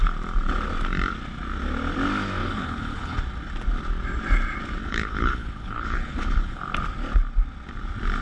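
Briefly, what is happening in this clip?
Dirt bike engine running hard under load, heard from on the bike as it is ridden over a rough dirt trail, the throttle rising and easing off briefly a few times. Sharp knocks from the bike hitting bumps come through here and there.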